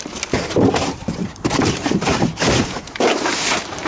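Footsteps crunching on gravel: an uneven run of short crunches and scrapes.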